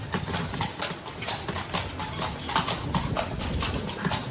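Carriage horses' hooves clip-clopping on cobblestones at a walk, a quick run of sharp strikes over the low rumble of the carriage rolling along.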